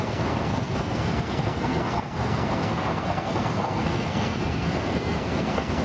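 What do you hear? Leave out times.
Passenger train passing close by: a long rake of coaches rolling past with steady wheel-on-rail noise.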